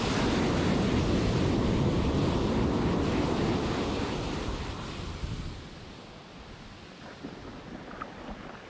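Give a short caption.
Ocean surf breaking and washing up the beach, with wind buffeting the microphone.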